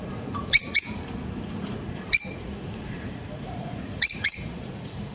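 A pet parrot giving short, sharp, high chirps: a quick pair about half a second in, a single one near the middle, and another quick pair a little later.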